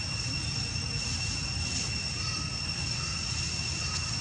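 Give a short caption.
Steady outdoor background.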